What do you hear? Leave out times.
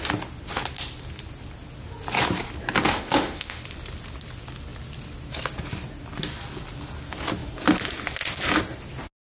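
Thick white fluffy slime being squeezed, pressed and poked by hand, giving irregular crackling and crinkling pops in short clusters.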